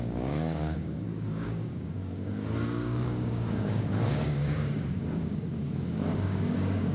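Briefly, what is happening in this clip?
Two racing quads' (ATV) single-cylinder engines revving up and falling off over and over as they circle a dirt oval. The pitch rises on the straights and drops into the turns.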